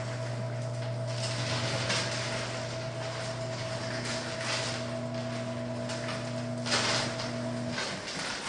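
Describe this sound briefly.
Motorized raffle ticket drum turning: a steady motor hum under the rustle of paper tickets tumbling inside.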